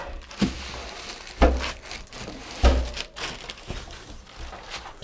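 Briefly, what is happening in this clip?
Plastic bag and foam packing rustling and crinkling as a heavy welding machine is handled out of its box.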